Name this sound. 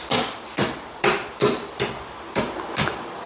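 casino chips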